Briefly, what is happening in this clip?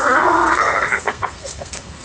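Bantam chickens clucking faintly.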